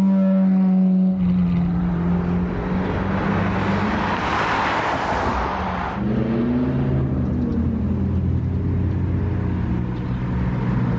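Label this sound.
car engine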